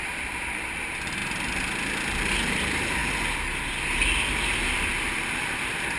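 Go-kart engines running as the onboard kart pulls away from the pit line onto the track and picks up speed, a noisy drone that grows louder a couple of seconds in.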